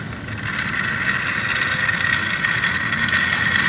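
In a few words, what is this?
toy train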